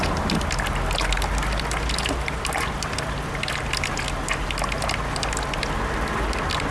Rte de Seyssel, Chindrieux, France - Bassin de Praz
Le bassin fontaine de Praz au bord de la RD 991 construit en 1877 c'est l'année de l'invention de l'enregistrement sonore par Thomas Edison et Charles Cros. Une belle halte pour les cyclistes assoiffés. des fagots d'osier baignent dans l'eau.
France métropolitaine, France, July 2022